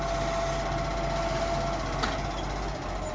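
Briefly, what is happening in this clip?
Side-loader garbage truck's diesel engine running while its hydraulic arm works, with a steady whine that starts and stops several times.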